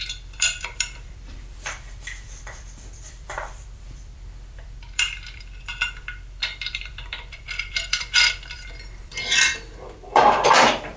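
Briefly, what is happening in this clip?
Metal clinks and rattles of a cable pulley tower's steel pulleys and cable being handled.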